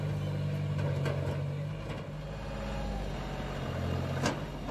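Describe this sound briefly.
John Deere farm tractor's diesel engine running under load as it hauls a loaded soil trolley, its note and level changing several times as it revs up and settles.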